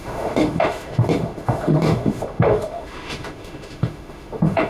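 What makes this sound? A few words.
spoon stirring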